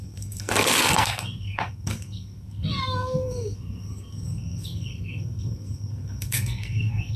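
A cat gives one short meow about two and a half seconds in, falling in pitch. It follows a brief, louder rustling noise about half a second in.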